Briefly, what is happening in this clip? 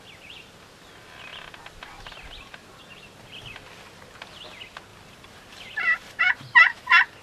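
Hen turkey yelps on a friction turkey call worked with a striker.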